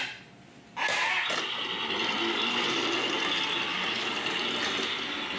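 Battery-powered TrackMaster toy train engine running on plastic track: a sharp knock about half a second in, then its motor runs with a steady whir.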